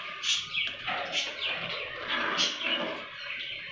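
Metal spoon scraping round the bottom of a pan while stirring a thickening cornflour-and-water paste, with a sharp scrape about once a second at each stroke.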